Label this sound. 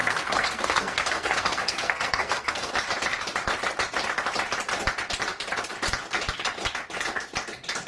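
audience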